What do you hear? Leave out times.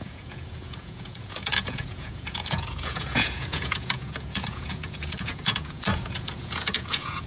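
Sharp plastic clicks and knocks as the wiring connector is unplugged from a VW Passat B5 brake pedal switch and the switch is twisted out of its bracket.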